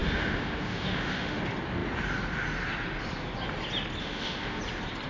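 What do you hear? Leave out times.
Street ambience.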